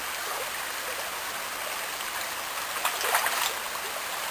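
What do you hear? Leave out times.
Shallow creek water running steadily over gravel and rocks, a continuous rushing.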